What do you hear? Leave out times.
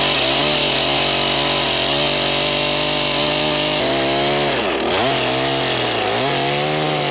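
A chisel is knocked into a squared timber with several sharp taps, scoring a plumb line.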